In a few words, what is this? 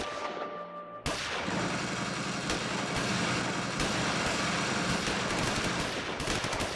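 gunfire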